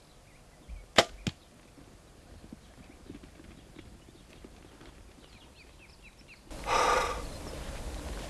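Compound bow shot: a sharp snap of the string release about a second in, then a second, quieter crack about a third of a second later. Faint bird chirps follow, and near the end a brief burst of rustling noise.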